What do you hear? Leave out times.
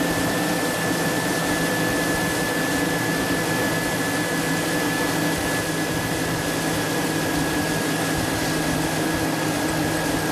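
2001 GMC truck engine idling steadily under the open hood, with a thin high whine above it, while it warms up to push coolant through a freshly flushed heater core and bleed air from the cooling system.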